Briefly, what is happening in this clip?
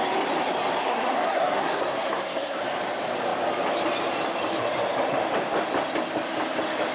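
TTC T-1 subway trains running on open-cut track, wheels clicking over the rails with repeated short high hisses.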